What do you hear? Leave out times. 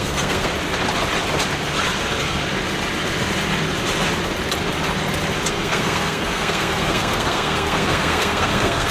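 Nissan Patrol GU four-wheel drive working along a rough, muddy track: the engine runs with a steady drone while the body rattles and knocks over the ruts.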